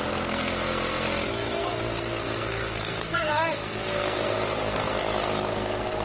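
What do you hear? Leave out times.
A motorcycle engine running at a steady road speed.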